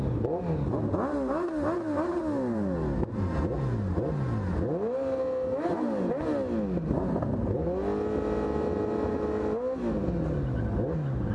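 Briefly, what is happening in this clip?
Inline-four sport motorcycle engines revved again and again, the pitch climbing and falling in quick blips.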